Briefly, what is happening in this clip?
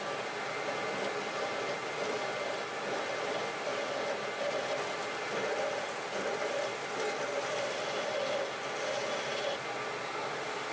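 CamVac CGV336-4 dust extractor running on both motors: a steady rush of air drawn in through the 2.5-inch posable hose. Under it, a lathe turns a pen blank while a gouge cuts it.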